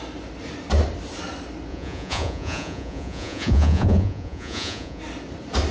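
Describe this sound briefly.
Repeated burpees on a matted gym floor.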